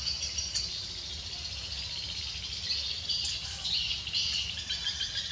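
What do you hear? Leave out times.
Insects trilling and birds chirping in a steady rapid chorus.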